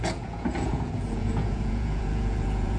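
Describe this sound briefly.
Kobelco SK210HD crawler excavator's diesel engine running steadily under load as the machine digs and swings, with a few sharp knocks.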